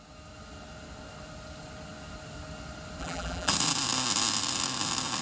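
An electric welding arc tack-welding the steel square: it strikes about three and a half seconds in with a sudden, loud, even crackling hiss, burns for about two seconds and cuts off at the end. Before it there is only a faint steady hum.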